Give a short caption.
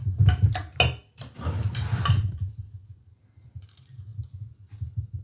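A screwdriver scraping and clicking against an IZh Jupiter 3 piston as it prises out the piston-pin circlips.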